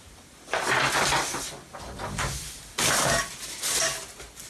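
Rustling and crackling of paper and plastic packaging being handled while unpacking a monitor box: a first burst about a second in, then louder crackles around three and four seconds.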